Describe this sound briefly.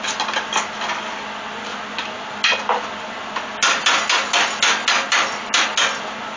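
Sharp metal-on-metal taps of a hand tool on a wrought-steel chandelier arm at a fresh tack weld: a few single knocks.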